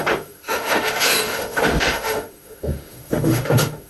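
Scattered clinks and knocks of small metal parts being handled: bolts and washers being picked up for refitting a mower blade, about half a dozen sharp strikes in four seconds.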